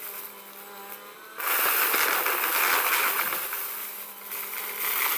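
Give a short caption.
Bissell Compact upright vacuum cleaner running on carpet with a steady motor hum, sucking up a pile of lint and crunchy debris.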